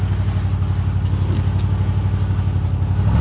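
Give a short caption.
Rock buggy's engine pulling steadily at low revs as it crawls up a steep rock ledge.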